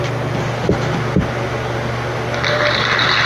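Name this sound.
applause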